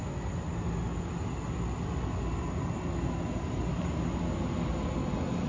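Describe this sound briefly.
Metro-North commuter train on the rails, with a steady heavy rumble of wheels and running gear.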